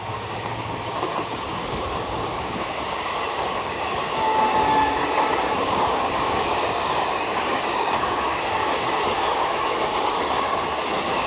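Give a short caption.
Indian Railways passenger coaches rolling past, their wheels running on the rails in a steady rumble and clatter.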